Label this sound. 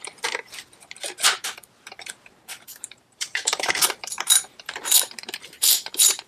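ratchet wrench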